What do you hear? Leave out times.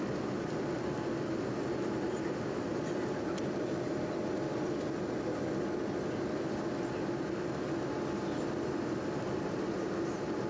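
Boeing 787-9's GEnx engines running at takeoff thrust, heard from inside the cabin during the takeoff roll: a loud, steady noise with a strong low hum and a few faint steady tones.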